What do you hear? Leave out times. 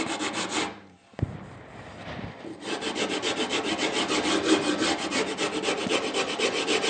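Japanese saw rasp filing the curved edge of a sapele board in quick, repeated back-and-forth strokes.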